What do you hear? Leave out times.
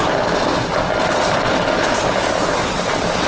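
Metal serving tongs and an ice-cream scoop handling food at a buffet counter.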